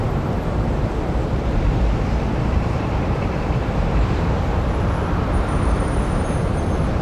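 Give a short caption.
City ambience: a steady low rumble of distant traffic.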